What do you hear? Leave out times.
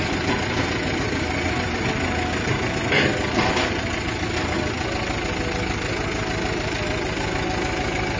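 Compact farm tractor's engine running steadily while it is driven up ramps onto a truck bed.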